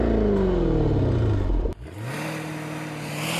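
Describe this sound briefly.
Jaguar F-Type P450's 5.0-litre supercharged V8 revved hard several times through its active exhaust, each blip falling away with sharp crackles and pops.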